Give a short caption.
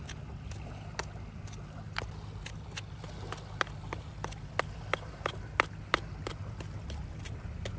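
Small flat scraper chipping and scraping caked rust and dried clay off a corroded metal telescope tube.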